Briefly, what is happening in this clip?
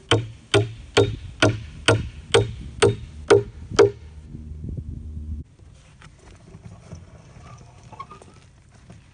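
Hammer nailing the 2x6 boards of a wooden raised garden bed.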